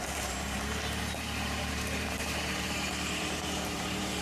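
Ferrari 360 Spider's V8 engine running steadily at low revs as the car rolls slowly away across the car park.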